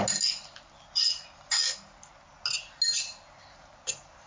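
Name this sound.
tin can and bowl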